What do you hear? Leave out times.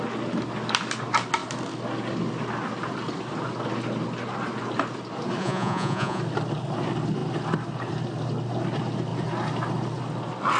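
Frigidaire dishwasher running a cycle.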